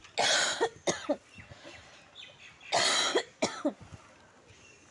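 A woman coughing in two bouts about two and a half seconds apart, each a strong cough followed by a smaller one. It is a bad cough she is suffering from.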